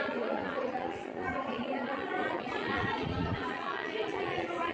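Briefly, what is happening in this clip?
Indistinct chatter of many people talking at once, steady with no pauses.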